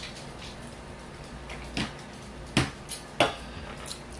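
Eating sounds: soft, wet mouth clicks of chewing and smacking, with three sharper clicks between about one and a half and three seconds in.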